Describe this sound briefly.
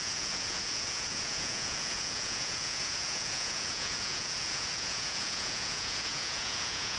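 Steady rush of wind and propeller noise on an outside-mounted camera of a Van's RV-10 light aircraft on final approach.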